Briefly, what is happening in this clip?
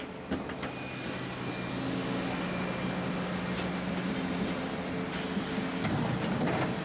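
Volvo EC480D excavator's diesel engine running at working revs, its pitch and load shifting as it works, with a few sharp knocks and scrapes of the bucket in crushed concrete and dirt.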